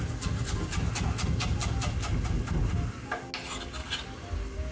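Chef's knife chopping fresh parsley on a wooden cutting board: quick, regular strokes, about six a second, for some three seconds, then one louder knock.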